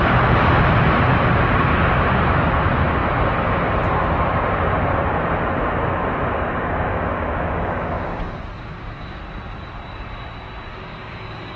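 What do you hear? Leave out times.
Jet airliner engines.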